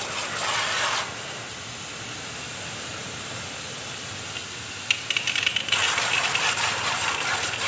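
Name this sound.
pressure washer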